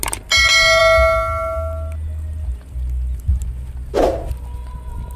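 A single metallic strike about half a second in that rings out like a bell for about a second and a half. Short sharp knocks come just before it and again about four seconds in.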